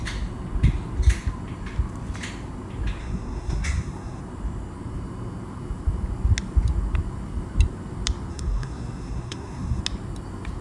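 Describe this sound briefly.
Light, irregularly spaced clicks from a handheld gate remote being held and its buttons pressed, with low handling bumps and a couple of brief rustles.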